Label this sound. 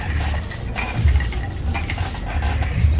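chain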